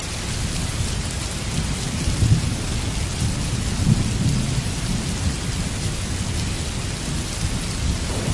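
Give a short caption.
Steady rain falling.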